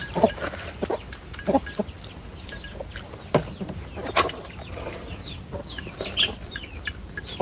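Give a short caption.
Chickens clucking in the background, with scattered short clicks of chopsticks and spoons against porcelain bowls as people eat.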